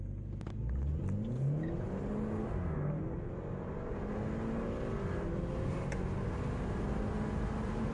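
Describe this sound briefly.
Two small cars' engines heard from inside the cabins, mixed together, accelerating hard from a standstill. The revs climb, fall back at each upshift and climb again.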